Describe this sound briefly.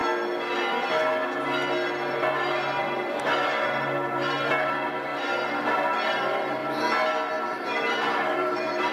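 Church bells ringing in a continuous peal, many strikes in quick succession with the bells' tones overlapping and ringing on.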